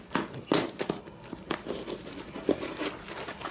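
Hands handling and picking at the tape on a small cardboard shipping package: irregular crinkling, tearing and sharp clicks, the loudest a little under half a second in.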